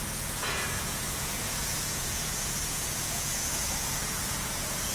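Steady hiss of a robot's spray gun atomizing paint onto hanging automobile wheel hubs, over a low hum, with a brief louder burst of hiss just under a second in.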